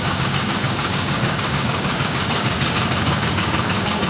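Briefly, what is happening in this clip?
Vibration test table running steadily, shaking a taxi-roof LED sign in its aluminium frame.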